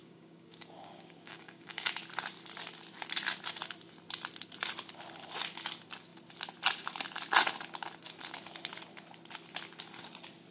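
Foil baseball card pack wrapper crinkling and tearing as it is opened and handled: a run of irregular sharp crackles through most of the stretch, quieter near the start and end.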